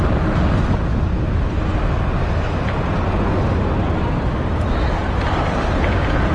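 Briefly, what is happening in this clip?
Steady rumble of wind and road noise from riding along city streets, heaviest in the low end, with traffic around.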